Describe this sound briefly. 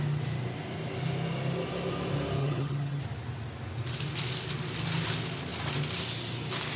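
Aluminium foil crinkling and rustling as it is handled and folded.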